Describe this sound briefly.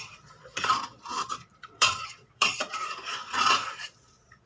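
A steel spoon stirs mutton, onions and spices in a pressure cooker, scraping and clinking against the pot in a series of short strokes. The last two strokes come close together.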